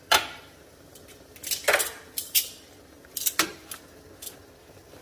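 Metal kitchen tongs clicking and clacking against a metal 16-quart steamer pot as they reach in among the corn husks: a string of sharp metallic clicks, the loudest about a third of a second in.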